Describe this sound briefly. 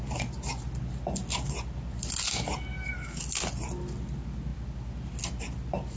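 Kitchen scissors snipping peeled garlic cloves into a bowl: a scattered series of short, sharp snips and clicks.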